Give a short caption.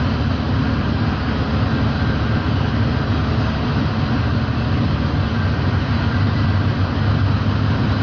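A steady low machine hum, like an engine running, swelling a little now and then.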